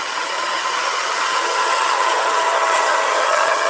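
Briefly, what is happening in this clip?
Turbine-powered RC scale Boeing Vertol CH-46 tandem-rotor helicopter flying past.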